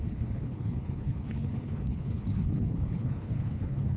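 Wind buffeting the microphone outdoors, a low rumble with a steady low hum underneath and a few faint clicks.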